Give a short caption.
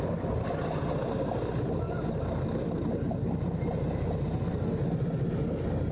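Engines of a Canados Gladiator open motorboat running steadily as it pulls away from the dock, with the propellers churning water at the stern.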